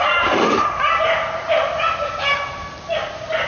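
A pack of beagles baying on a rabbit's trail, their repeated calls fading toward the end, with one sharper, louder call just before half a second in.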